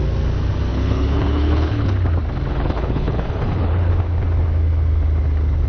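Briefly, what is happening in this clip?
Motorcycle engine with wind and road rush, heard from the rider's seat while cruising.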